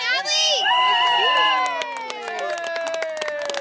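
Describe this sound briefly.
Overlapping high-pitched voices of young children and adults shouting and calling out.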